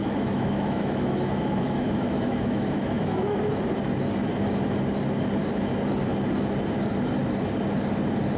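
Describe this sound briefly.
A JR East 701 series electric train running, heard from inside the passenger cabin: a steady, even rumble of wheels and running gear, with a constant low hum.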